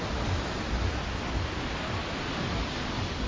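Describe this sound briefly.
Surf washing on a beach, with wind buffeting the microphone in uneven low rumbles.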